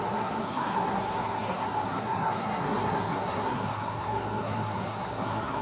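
A steady, distant engine drone holding a constant pitch, a low hum with a higher tone above it, over a light even hiss.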